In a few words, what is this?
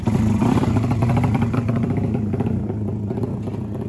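motorcycle engine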